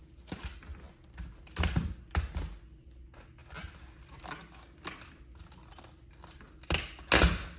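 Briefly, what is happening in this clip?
A scale-model Plymouth Prowler toy car being crushed under a high-heeled platform sandal: irregular cracks, snaps and clicks of its parts breaking.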